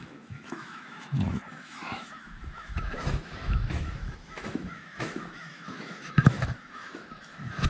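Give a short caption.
Crows cawing repeatedly throughout, fairly quiet, with scattered sharp knocks.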